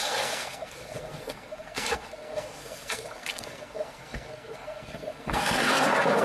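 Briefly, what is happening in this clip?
Steel hoe scraping and dumping wet cement mortar onto a stone wall.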